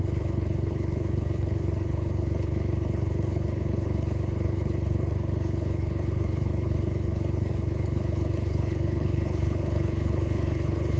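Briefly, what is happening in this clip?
Small utility vehicle's engine running with a steady drone.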